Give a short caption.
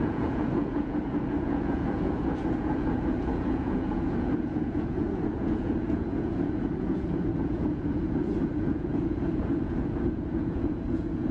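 Croydon Variobahn tram running, heard from inside the car: a steady rumble with a hum from the running gear.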